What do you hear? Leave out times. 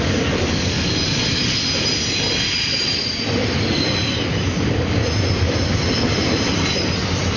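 Florida East Coast Railway intermodal freight train's double-stack well cars rolling past, steel wheels rumbling on the rails. High-pitched wheel squeal rises and fades again and again over the rolling noise.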